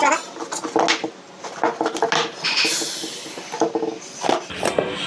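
Hands handling and opening a cardboard smartphone box: a few light taps and knocks of the box against fingers and the table, and a soft scraping as the lid is slid off.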